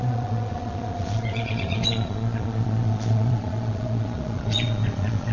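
Distant Federal Signal 2001-130 electromechanical outdoor warning siren sounding a steady tone whose pitch slowly falls as it winds down. Birds chirp briefly twice, around one and a half seconds in and again near the end.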